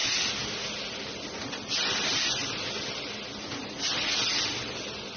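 Rotary premade-pouch filling and packing machine running, with a loud hiss of compressed air venting from its pneumatic cylinders three times, about every two seconds, over steady mechanical running noise.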